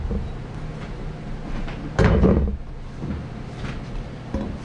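Light knocks and clatter of a metal speed square and pencil being handled against a wooden rafter board, with one louder knock about two seconds in, over a low steady hum.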